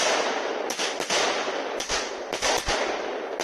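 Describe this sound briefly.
A multi-shot fireworks battery firing continuously.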